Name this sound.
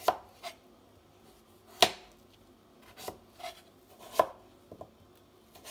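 knife chopping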